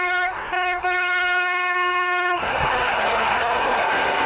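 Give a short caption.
An EN57 electric multiple unit's horn: several short toots.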